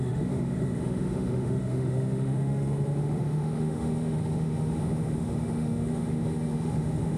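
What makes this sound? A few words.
motorcycle engine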